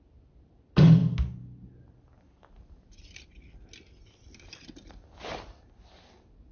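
Barebow shot: the bowstring is released about half a second in, a sharp snap with a short low twang ringing off after it. Quieter rustling of clothing and arrow handling follows as the next arrow is readied.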